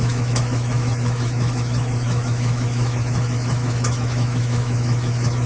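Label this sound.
washing machine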